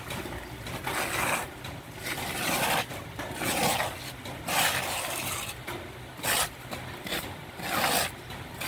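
A litter of puppies eating off a concrete floor: irregular licking and scraping noises, short bursts about once a second.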